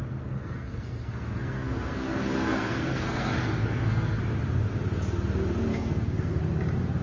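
A motor running steadily with a low, even hum; no shots are fired.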